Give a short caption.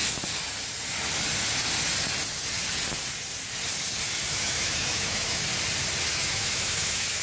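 Gravity-feed spray gun hissing steadily as compressed air atomises paint, with a steady low hum underneath.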